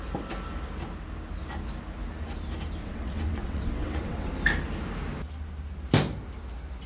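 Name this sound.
cloth rubbing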